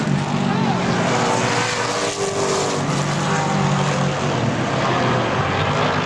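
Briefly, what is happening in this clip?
A field of super late model stock cars running on the oval, their V8 engines at high revs overlapping.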